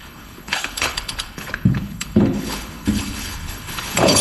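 Ratchet wrench and socket working the front axle of a Yamaha YZ450F dirt bike: a run of metal clicks, knocks and clanks, with a brief metallic ringing near the end.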